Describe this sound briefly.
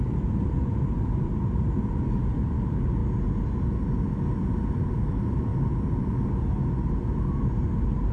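Cabin noise of a Boeing 737-800 on approach, heard from a window seat beside the wing: a steady rush of airflow over a low rumble, with a constant whine from the CFM56-7B engines.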